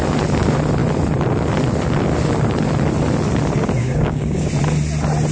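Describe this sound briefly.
Boat running at speed: a steady low engine drone under the rush of water and spray along the hull, with wind buffeting the microphone.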